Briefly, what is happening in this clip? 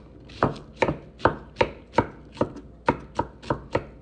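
Kitchen knife chopping through a firm vegetable on a wooden cutting board.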